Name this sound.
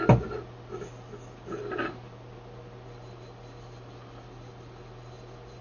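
scrub pad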